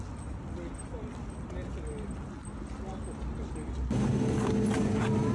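Open-air ambience with a low rumble and faint distant voices. About three and a half seconds in, it switches abruptly to a louder supermarket hum: the steady drone of refrigerated display cases, with a few light clicks.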